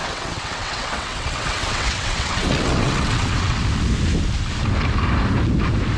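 Heavy wind rumble buffeting a camera's microphone while skiing downhill at speed, mixed with the hiss of skis running over packed snow.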